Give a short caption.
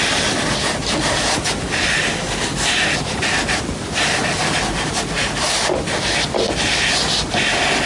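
A 3/4 inch flat watercolour brush stroking across textured watercolour paper: a soft, uneven scratchy rubbing that comes and goes with each stroke, with a few short sharp ticks.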